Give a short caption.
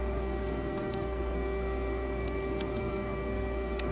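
Spindle of a Mori Seiki NH4000 DCG horizontal machining center running at a steady speed: an even whine over a low machine hum, with a few faint ticks.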